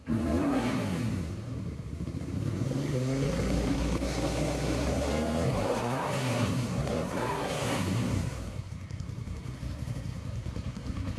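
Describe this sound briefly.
Suzuki SV650S's 645 cc V-twin engine idling steadily.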